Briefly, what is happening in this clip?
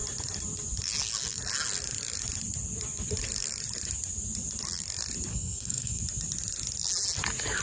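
Hooked catfish splashing and sloshing at the surface in several short, irregular bursts as it fights the line, over a steady high-pitched insect chorus.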